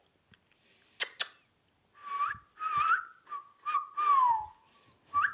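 Indian ringneck parakeet whistling a run of clear notes, some gliding up and one longer falling whistle, after two sharp clicks about a second in.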